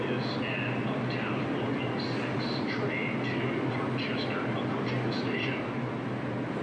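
New York City subway train standing at the platform, its onboard equipment giving a steady low hum.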